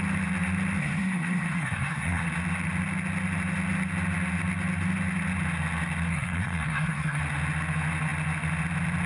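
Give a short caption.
Multirotor hexacopter's electric motors and propellers whirring, heard close up from on board, the pitch of the hum rising and falling as the throttle changes in flight.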